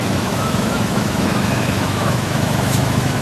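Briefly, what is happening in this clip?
River water rushing over rocks and shallow rapids: a steady, even noise with no break.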